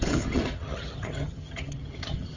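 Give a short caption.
Close-up eating sounds of a person eating sauce-covered bread crab (brown crab): wet chewing, lip smacks and sucking at the meat, broken by irregular sharp clicks and crackles as the shell and meat are bitten.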